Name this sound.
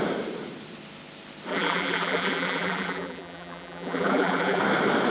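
breathing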